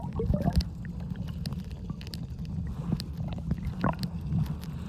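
Muffled underwater sound from a submerged iPhone X's microphone: a steady low rumble of seawater moving around the phone, with a few faint knocks and clicks, the clearest about four seconds in.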